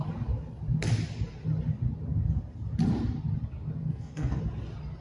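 Aikido breakfalls: bodies and hands slapping down hard on the training mats as the attacker is thrown. Three sharp slaps come about a second in, about two seconds later, and again at the end, over a steady low rumble.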